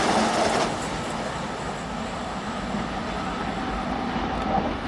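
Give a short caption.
A passenger train of coaches passing through a station at speed.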